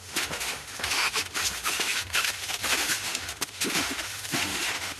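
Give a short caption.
Polystyrene foam takeaway boxes scraping and rubbing against one another and against the side of a large aluminium pot as they are stacked into it by hand, in irregular rough stretches.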